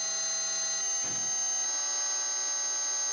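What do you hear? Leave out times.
Sanyo Denki 64BM180LXUL9 spindle motor spinning up and down on a test drive.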